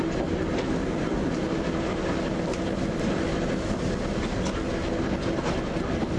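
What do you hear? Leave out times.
Manx Electric Railway electric tramcar running along the track, heard from on board: a continuous rumble of wheels on rails with a steady motor hum and scattered clicks.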